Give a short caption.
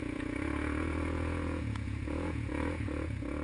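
Quad (ATV) engine running at speed, its revs rising and falling, with the tyres splashing through muddy trail puddles.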